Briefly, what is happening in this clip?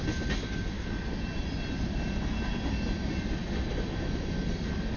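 Loaded covered-hopper freight cars rolling past, a steady rumble of steel wheels on the rails.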